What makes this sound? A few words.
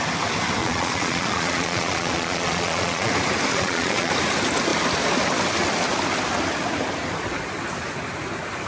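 stream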